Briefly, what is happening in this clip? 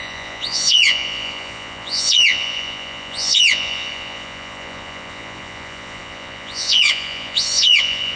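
Eagle calling: a series of short, high-pitched, piercing notes, four in quick succession.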